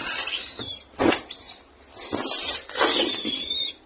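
Squeaky toy ball giving a series of short, high-pitched squeaks that bend in pitch, about five in all, the last one drawn out near the end.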